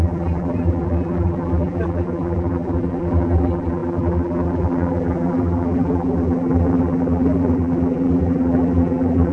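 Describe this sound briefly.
Light aircraft's engine and propeller droning steadily inside the cabin in cruise flight, holding one low pitch throughout.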